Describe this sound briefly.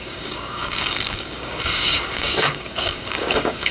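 Close-up chewing of a crisp, microwaved whiteleg shrimp head: faint wet chewing with many small crunches and clicks.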